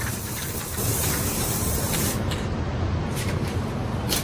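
Aerosol can of Rust-Oleum 2X Ultra Cover spray paint and primer hissing as paint is sprayed. One long spray grows louder about a second in, then shorter bursts follow near the end.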